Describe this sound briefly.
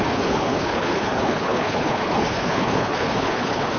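The Hozu River rushing steadily through its rocky gorge.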